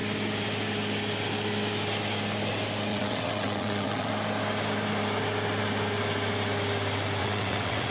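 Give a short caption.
Caterpillar D6R XL crawler bulldozer's diesel engine running steadily under load.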